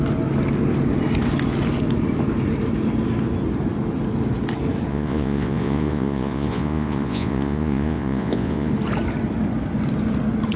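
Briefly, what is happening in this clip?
Water sloshing and trickling around a small fishing boat while a wet fishing net is handled, with scattered light knocks and rustles.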